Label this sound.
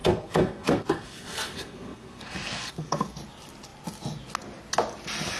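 knife chopping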